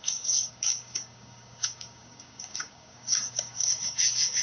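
Short scratchy strokes of a hand smoothing an adhesive chalk transfer flat against glass. They are scattered at first, then come quickly one after another from about three seconds in.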